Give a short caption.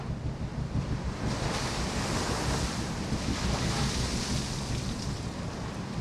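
Open sea rushing past a sailing ship, with wind buffeting the microphone in a steady low rumble.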